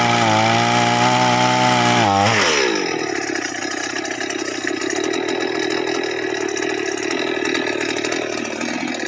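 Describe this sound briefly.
Petrol chainsaw cutting through a log at full throttle.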